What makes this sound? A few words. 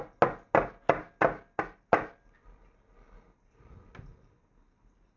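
cutlery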